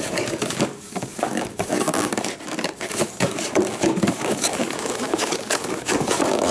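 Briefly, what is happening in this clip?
Fingers scraping, tapping and rubbing on a cardboard box as it is worked open.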